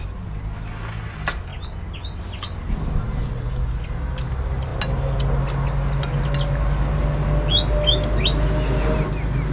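An engine running steadily as a low rumble, getting louder about two and a half seconds in, with a small bird chirping in short runs of quick calls.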